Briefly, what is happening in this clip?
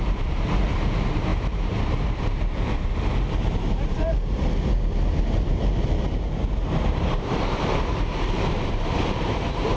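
Loud, steady aircraft engine and rushing-air noise inside a skydiving plane's cabin.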